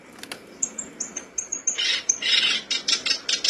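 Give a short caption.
Black-browed reed warbler (kerak basi alis hitam) singing in two bursts.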